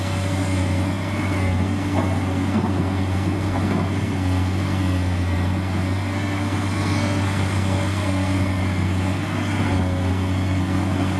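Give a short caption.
Cat 385C LME excavator's diesel engine running steadily with the machine at rest, with a faint high whine above the engine note.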